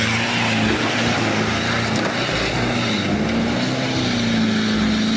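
A tanker truck's engine running under load as the truck drives through deep mud, with a steady wash of churning mud and water. The engine's pitch dips and then climbs again a little past the middle.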